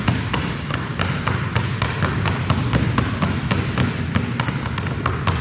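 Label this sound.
basketball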